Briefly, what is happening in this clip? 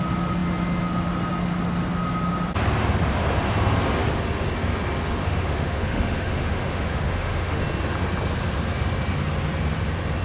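Reversing alarm on construction machinery beeping steadily, evenly spaced, over a vehicle engine's steady drone.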